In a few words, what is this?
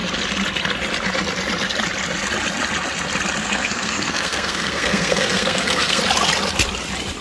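stream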